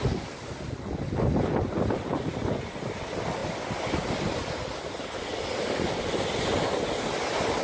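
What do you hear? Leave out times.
Lake Superior waves breaking and washing up over a pebble beach, with wind on the microphone.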